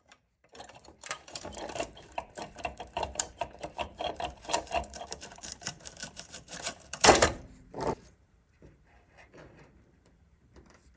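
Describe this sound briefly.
Hand scraping and brushing of caked dirt and rust off the old toy truck's rusted steel axles and rubber wheels.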